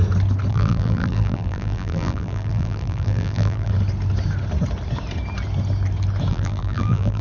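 A dog licking and mouthing a newborn puppy's birth sac, making quick, irregular wet licking and smacking sounds over a steady low hum.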